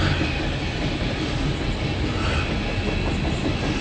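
CSX mixed freight train's cars rolling past, a steady noise of steel wheels running on the rails.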